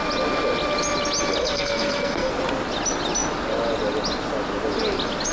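Small birds chirping in short high calls, with a quick run of rapid chirps about a second in, over faint outdoor background noise.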